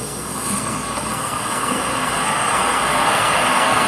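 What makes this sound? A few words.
nail drill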